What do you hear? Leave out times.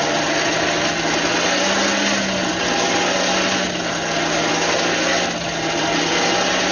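Champion 400 hand-cranked forge blower whirring as it is cranked, forcing air into a freshly lit coal forge fire to get the tinder burning.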